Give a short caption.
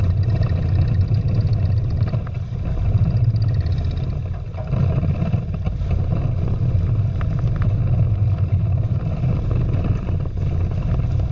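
Steady low rumble of wind on the camera's microphone mixed with water rushing along the hulls of a Prindle 16 catamaran under sail.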